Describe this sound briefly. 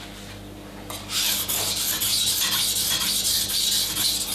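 Steel kitchen knife blade stroked back and forth over a wet 1000-grit water stone.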